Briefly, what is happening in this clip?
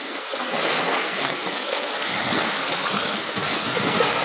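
Small wind-driven waves lapping and splashing over the gravel edge of a lake, in a continuous wash.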